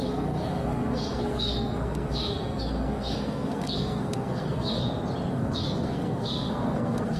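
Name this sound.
brake parts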